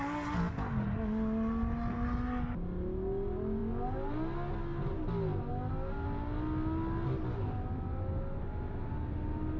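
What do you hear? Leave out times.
Audi R8's 5.2-litre V10 breathing through an Armytrix valved exhaust with the valves open, accelerating hard through the gears. Its pitch climbs in repeated sweeps that drop back at each upshift, with abrupt jumps where separate recordings are cut together.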